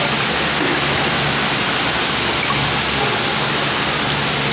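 Running water splashing steadily while raw beef intestines are rinsed by hand.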